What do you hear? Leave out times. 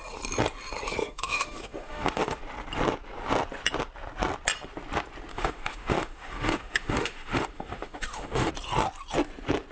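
Shaved ice being eaten close to a clip-on microphone: a metal spoon scrapes and clinks against glass bowls, and frozen shaved ice crunches and crackles as it is bitten and chewed, in a dense, rapid run of crisp clicks.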